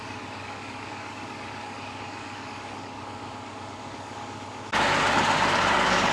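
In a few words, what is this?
truck engine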